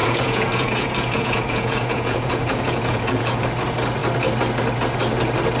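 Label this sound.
drill press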